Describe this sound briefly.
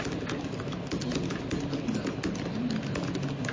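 Typing on a laptop keyboard: irregular soft key clicks, with a few louder taps.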